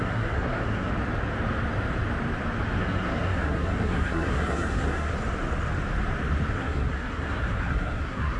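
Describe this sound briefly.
Steady outdoor noise while moving along an elevated bike lane: low wind rumble on the microphone over a constant hiss of road traffic from below.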